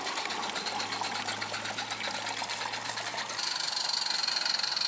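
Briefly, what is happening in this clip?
A 16mm-scale live-steam Roundhouse Jack locomotive running along garden track: a fast, even exhaust beat mixed with the rattle of its wheels and train on the rails, with the level jumping abruptly a few times.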